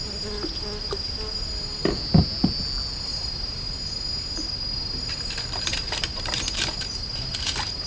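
Insects trilling steadily at one high pitch, with a few hard knocks about two seconds in and a spell of light clicks and rattles in the second half.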